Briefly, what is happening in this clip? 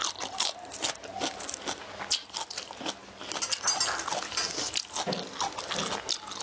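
Close-miked chewing and lip-smacking: a person eating soft steamed pig skin with fresh leafy herbs, many irregular wet clicks and smacks throughout.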